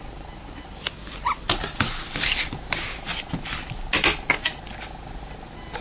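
Handling a CD digipak: a few light taps and a brief rustle, then a sharp cluster of plastic clicks about four seconds in as the disc is pressed off the plastic tray's centre hub, with a few smaller clicks after.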